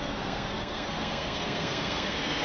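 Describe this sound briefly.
Snack pellet production line running: a steady, loud machinery rumble and hiss with a faint low hum, as pellets pour from a stainless discharge chute.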